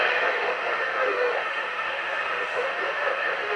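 TTI TCB-660 CB radio's loudspeaker receiving a weak, distant FM station: steady hiss with a faint voice just audible underneath. The noise jumps up right at the start.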